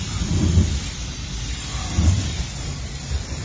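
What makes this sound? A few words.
paint sprayer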